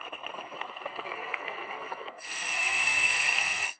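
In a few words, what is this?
diver breathing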